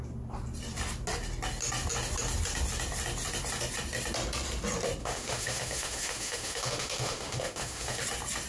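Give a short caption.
Wire whisk beating thick béchamel (white sauce) in a stainless steel pot.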